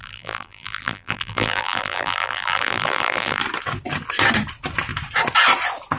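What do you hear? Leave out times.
Metal spoon stirring thick, thickening rice-flour dough in a stainless steel pot: irregular scraping strokes with short pauses between them.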